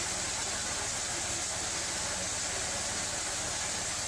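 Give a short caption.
24 by 16 heavy-duty hammer mill running steadily as shotgun shells are fed into it, a constant mechanical noise with a strong high hiss.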